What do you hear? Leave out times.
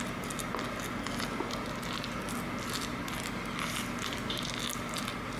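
Spatula stirring sticky cooked rice and mashed food in a bowl.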